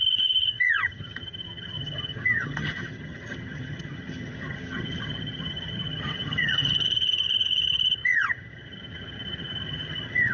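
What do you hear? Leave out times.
Common iora (sirtu) singing: long, steady, high whistles, each ending in a quick falling note.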